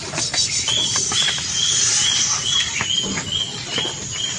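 An animal calling: short high chirps repeated evenly about twice a second, starting about a second in, with a few faint knocks underneath.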